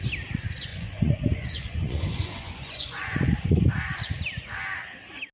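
Birds calling outdoors: several harsh caws and a run of short, falling whistle calls, over low, gusty rumbling of wind on the microphone. The sound cuts off suddenly near the end.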